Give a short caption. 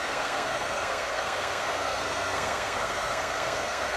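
Handheld hair dryer blowing continuously onto hair: a steady rush of air with a faint constant whine from its motor.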